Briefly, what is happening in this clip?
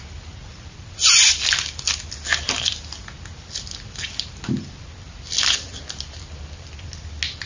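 Thin plastic zip-lock bag crinkling in scattered short bursts as slime is squeezed out of it, with soft wet squishing of the slime.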